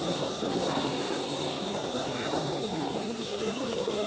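Large hose-fed MAP-gas torch burning steadily, a continuous rushing flame noise, as it heats a seized steel nut.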